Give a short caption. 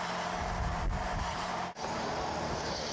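Engine and road noise of a moving car: a steady low drone with a constant hum.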